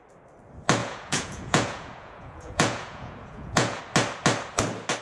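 Smith & Wesson M&P 5.56 NATO semi-automatic rifle firing about ten shots, the first about a second in and the shots coming faster near the end, each sharp crack trailing off in a short ring.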